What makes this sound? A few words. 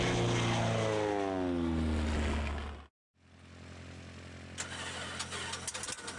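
aircraft engine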